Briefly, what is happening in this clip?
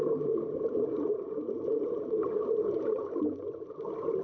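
Water sound picked up by a submerged ContourRoam2 action camera: a steady, muffled gurgling rush, with scattered small clicks.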